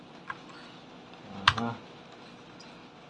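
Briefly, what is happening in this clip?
Computer keyboard keys pressed one at a time, separate sharp clicks.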